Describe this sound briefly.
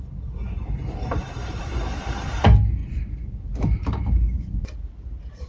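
Intermittent metallic clinks, knocks and scrapes of lathe parts and tools being handled and adjusted by hand, with the lathe not running.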